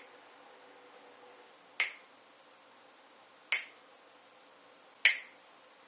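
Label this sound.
wire cutters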